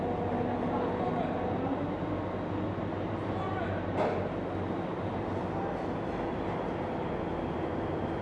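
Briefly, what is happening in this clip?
AAV-7A1 amphibious assault vehicle's diesel engine running steadily, with its steel tracks and hull rattling and whining as it is marshalled across the well deck.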